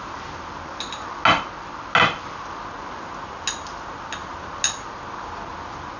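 A small glass bowl and chopsticks clinking against each other and the rim of a saucepan as smoked salmon is tipped in. Two sharper clinks come about one and a half seconds in, followed by a few light clicks.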